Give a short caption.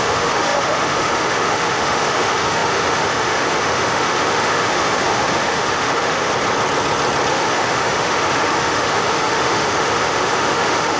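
Tractor engine running steadily at a constant speed, with no revving.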